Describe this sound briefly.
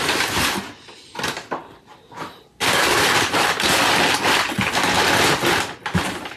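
Cardboard shipping box and plastic-windowed doll packaging rustling and crinkling as they are handled, in irregular spells broken by a few sharp knocks.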